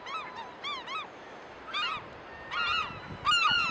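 Gulls calling over and over: short, downward-arching cries, often in quick pairs, with several birds overlapping and the calling loudest about three and a half seconds in.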